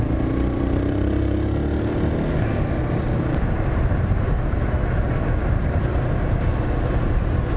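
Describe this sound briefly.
Motorcycle engine running while being ridden, its pitch climbing and dropping back several times as the rider accelerates and changes gear, under steady wind and road noise.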